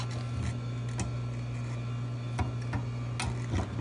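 Two adjustable wrenches on a sight glass flare fitting, clicking and tapping metal on metal as the flare nut is tightened: a few scattered sharp clicks, the loudest shortly before the end. A steady low hum runs underneath.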